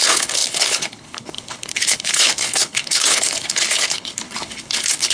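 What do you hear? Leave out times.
Plastic foil wrappers of 2023 Prizm football card packs being torn open and crinkled while cards are handled, in repeated short irregular bursts.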